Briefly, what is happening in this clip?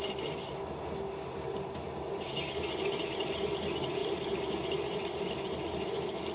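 Atlas 10-inch metal lathe running steadily while a tool turns down the head of a steel carriage bolt.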